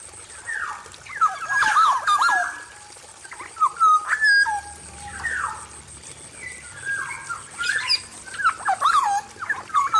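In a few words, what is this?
oriole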